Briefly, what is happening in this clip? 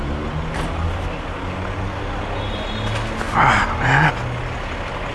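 Diesel engines of parked fire engines idling, a steady low rumble. Two brief loud calls cut through a little past the midpoint.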